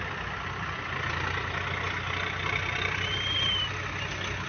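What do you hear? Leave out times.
Diesel tractor engines running steadily as sugarcane-laden tractor-trailers move through the yard.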